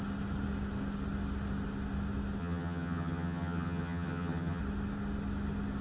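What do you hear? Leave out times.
Thunderstorm outflow wind and rain heard from inside a car, with low rumbling wind buffeting and a steady hiss.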